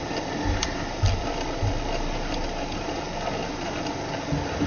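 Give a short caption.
Scattered small clicks and taps of hands handling tiny model parts, a tin driver figurine being pressed into a toy car's plastic seat unit.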